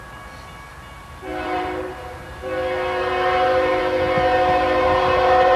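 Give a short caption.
Air horn of a BNSF ES44C4 diesel locomotive blowing for a grade crossing: six long and short blasts.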